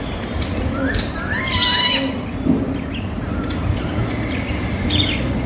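Baby cockatiel begging calls: a few rising, wavering calls, the loudest about one and a half seconds in and more near the end. The chick is hungry and asking its parents to feed it.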